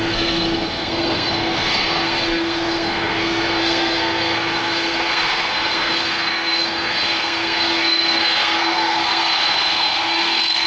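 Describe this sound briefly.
Airbus A330-300 jet airliner taxiing, its engines running at low power.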